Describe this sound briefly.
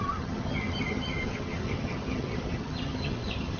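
Small bird chirping in quick runs of short, high notes over a steady low background rumble.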